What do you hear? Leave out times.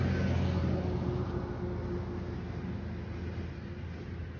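Ride-on miniature railway locomotive running.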